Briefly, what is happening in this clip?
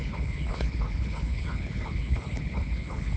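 Frogs calling in rain-soaked rice paddies.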